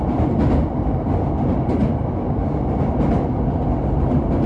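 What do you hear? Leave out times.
JR Kobe Line train running at speed, heard from inside the carriage: a loud, steady rumble of wheels on rails with occasional sharp clicks scattered through it.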